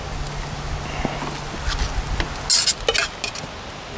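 Metal spoon scraping rice out of a metal camping pot and knocking against stainless steel bowls, with a quick run of sharp clinks a little before the end.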